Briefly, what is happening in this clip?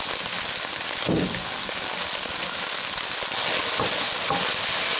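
Ground chicken sizzling in a hot nonstick wok as it is stirred with a silicone spatula, with a few light knocks along the way.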